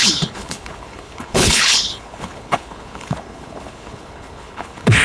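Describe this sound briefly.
Blows landing in a staged fight.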